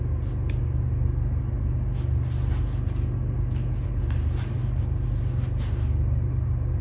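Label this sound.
rumble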